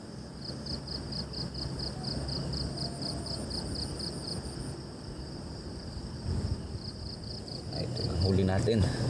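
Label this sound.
insects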